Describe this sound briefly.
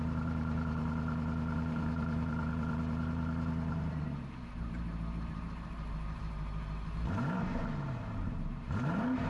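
2020 BMW X5 M50i's twin-turbo 4.4-litre V8 exhaust holding a steady, raised fast idle after a cold start.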